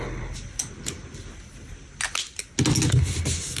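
Light handling clicks and taps of a pen and a disc-bound planner being moved on a table: a couple of sharp clicks about two seconds in, then a short cluster of clicks and soft knocks a moment later.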